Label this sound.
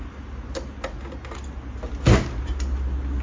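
screwdriver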